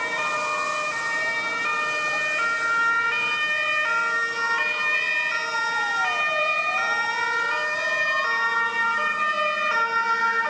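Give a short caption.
Emergency vehicle sirens on an arriving fire engine.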